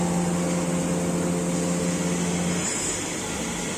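Hartford VMC-1600A CNC vertical machining center running: a steady low whine that cuts off about three seconds in, over a constant hiss from the machine.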